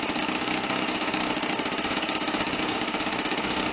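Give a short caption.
Enya 90 four-stroke glow engine running open-exhaust with no muffler, turning a 14x8 propeller at a steady speed.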